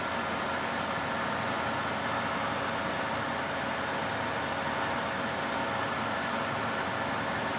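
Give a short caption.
Combine harvester working in spring wheat, heard from inside a cab: a steady machinery drone with several held tones.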